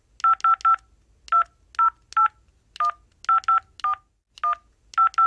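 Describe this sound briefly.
Touch-tone (DTMF) telephone keypad tones: many short dialling beeps in quick runs, each beep two tones sounding together, with brief pauses between runs as digits are keyed in.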